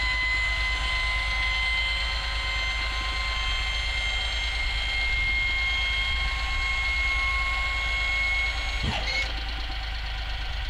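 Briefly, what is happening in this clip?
1993 Suzuki mini truck's three-cylinder engine idling under the steady whine of the dump box's lift pump.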